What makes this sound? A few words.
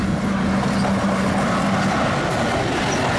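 rail vehicle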